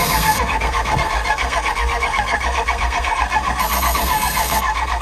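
Red Dodge 1500 pickup's starter cranking the engine steadily without it catching, while aerosol ether starting fluid hisses into the air intake in two sprays, one at the start and another about four seconds in lasting about a second.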